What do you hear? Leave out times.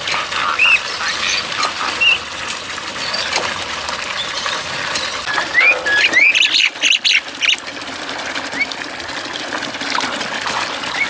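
Tap water pouring steadily into a metal basin while a crested myna bathes in it, splashing.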